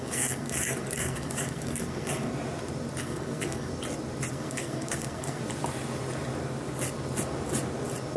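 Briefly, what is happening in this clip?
Feather double-edge safety razor scraping through lathered stubble on the upper lip: faint, quick scratchy strokes in short runs.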